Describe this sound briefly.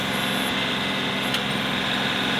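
John Deere 2038R compact tractor's diesel engine running steadily at full throttle, powering the 270 backhoe's hydraulics as the boom and bucket push down to lift and shift the tractor sideways.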